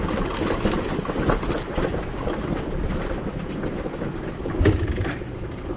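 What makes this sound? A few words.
motorcycle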